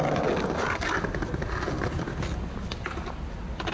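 Skateboard pushed off and rolling over stone paving slabs, a continuous rumble with sharp clacks as the wheels cross the slab joints.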